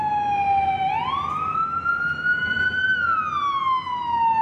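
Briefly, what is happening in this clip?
Emergency vehicle siren on a slow wail.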